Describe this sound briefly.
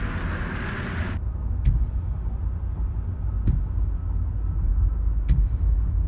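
A steady low rumble with scattered small clicks.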